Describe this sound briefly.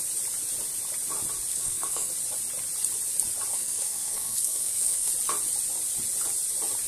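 Thinly sliced onions frying gently in oil in a small saucepan until wilted: a steady faint sizzle with scattered small pops and crackles.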